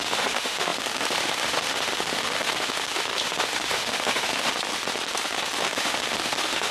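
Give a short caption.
Steady rain falling, a dense even hiss made of many separate drop strikes.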